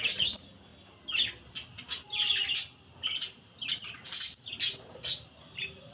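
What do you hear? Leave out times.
A flock of budgerigars chirping and squawking, short sharp calls coming in irregular clusters.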